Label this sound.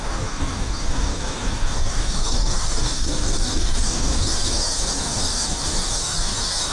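insects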